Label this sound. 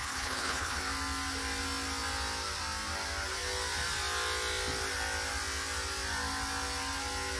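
hair clippers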